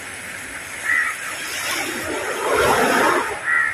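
A crow cawing, three short calls a second or more apart. Around the middle comes a louder splashing slosh of water lasting about a second and a half, as someone wades and handles a net in shallow seawater.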